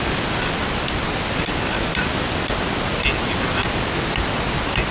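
A mallet striking a plastic tent peg, about nine sharp taps at an even pace of roughly two a second, starting about one and a half seconds in, as the peg is driven into the ground.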